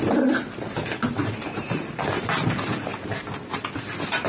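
Small poodles' claws clicking and pattering on a tiled floor as the dogs shuffle about, in scattered light ticks, with a brief vocal sound at the very start.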